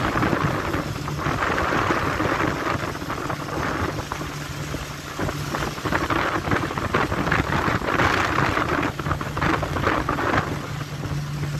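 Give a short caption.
Motorboat under way.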